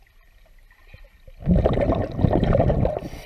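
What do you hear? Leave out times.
A scuba diver breathing through a regulator underwater.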